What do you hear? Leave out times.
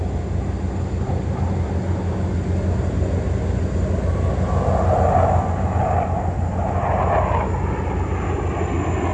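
Jet engines of a three-ship formation of fighter jets flying overhead, a continuous rumble.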